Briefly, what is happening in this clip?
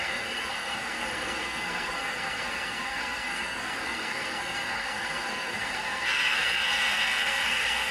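Steady hiss of water running through the supply pipe and Badger water meter as the toilet tank refills, with a few faint clicks.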